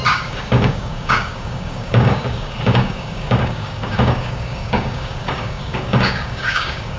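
Soft, irregular knocks as small balls of bread dough are set down one by one on a metal baking tray and hands touch the tray, about eight in all.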